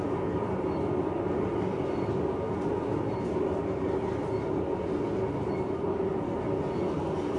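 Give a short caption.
Otis Elevonic scenic traction elevator car running at speed, heard from inside the glass cab: a steady rumbling ride noise with a constant low hum.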